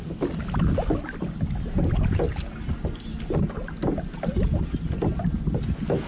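Kayak paddle strokes: the blade dipping and pulling through lake water, with splashes and drips off the blade, over some wind on the microphone.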